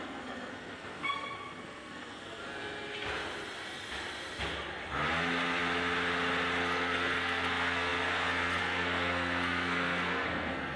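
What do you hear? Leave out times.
Zenith 940 concrete paving-block machine cycling.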